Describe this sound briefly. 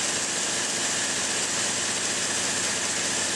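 Large engine-generator set of a waste-gasification power plant running steadily at about 600 rpm: a loud, even mechanical din with a faint high whine over it.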